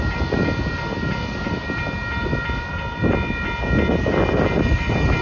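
Railroad crossing warning bell ringing steadily while the crossing is still active after the freight train has passed, over a low rumble that grows louder about three seconds in.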